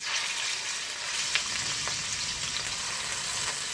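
Raw chicken pieces hitting hot oil in a wok and sizzling; the sizzle starts suddenly a fraction of a second in and then holds steady.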